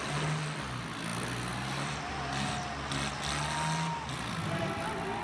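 Farm tractor's diesel engine running and revving up and down as it is driven.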